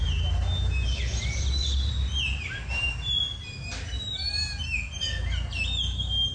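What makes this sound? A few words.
bird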